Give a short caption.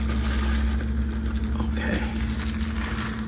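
Plastic bag of grated Parmesan rustling as cheese is shaken out over a baking dish and spread by hand.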